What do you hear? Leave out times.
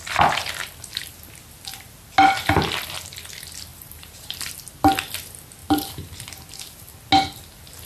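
Wooden spoon stirring and tossing mayonnaise-coated macaroni salad in a large glass bowl: irregular soft scrapes and knocks, some taps against the glass ringing briefly.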